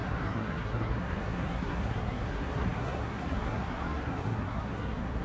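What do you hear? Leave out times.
Emergency vehicle siren in a fast yelp.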